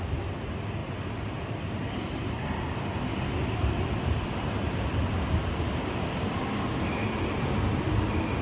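Hayabusa Shinkansen bullet train pulling out of the station, its cars running past the platform with a steady low rumble that grows slightly louder.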